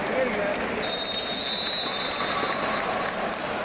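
Referee's whistle blown in one long steady blast of about two and a half seconds, starting about a second in, over the chatter of a crowd of spectators.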